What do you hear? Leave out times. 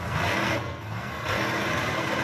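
Drag racing car's engine at full throttle as it accelerates down the drag strip.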